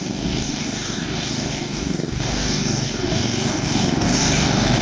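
Yerf-Dog go-kart's small engine running steadily as the kart drives over dirt and grass, growing louder as it approaches.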